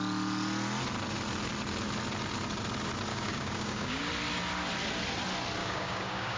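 Twin-turbo Camaro drag car's engine revving up and held high at the starting line, then launching about four seconds in and pulling away down the track, fading as it goes.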